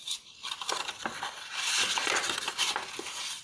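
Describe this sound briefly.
A square of kraft paper rustling and crinkling as hands fold and crease it, with many sharp little clicks and crackles as folds are pressed.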